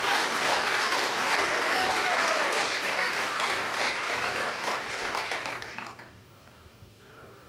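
Congregation applauding, the clapping fading out about six seconds in.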